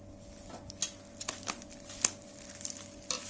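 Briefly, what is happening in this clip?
Bubble-wrap packaging being handled by hand, crinkling.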